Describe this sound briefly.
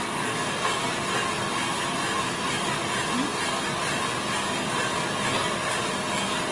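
Small drum coffee roaster running mid-roast: a steady rushing noise from its fan, burner and turning drum, with a few faint clicks.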